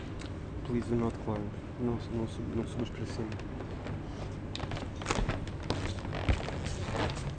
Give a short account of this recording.
cardboard being walked on, people talking and moving, snoring sounds from video projection